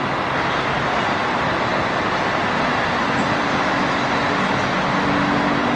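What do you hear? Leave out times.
Concrete mixer trucks' diesel engines running with their drums turning: a steady, loud machinery noise.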